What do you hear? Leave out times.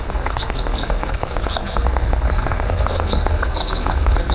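Water trickling and splashing from bamboo fountain spouts into a clay bowl and a pool, a steady hiss, with many short bird chirps throughout.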